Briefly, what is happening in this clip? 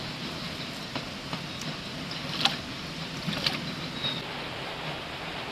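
Shallow stream water trickling faintly, with a few small splashes and drips as a leaf is dipped and rinsed in it by hand.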